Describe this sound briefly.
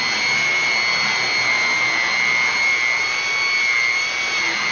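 Makita electric rotary polisher running with a buffing pad pressed against an aluminum truck grill: a steady high motor whine over a rushing hum.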